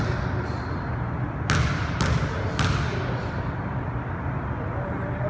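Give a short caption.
Basketball bouncing on a hardwood gym floor, in irregular single bounces and short runs of dribbles, each one echoing through the gym.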